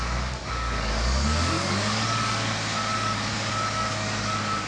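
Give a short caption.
Volvo G740 motor grader's diesel engine running and revving up and down several times as the machine moves.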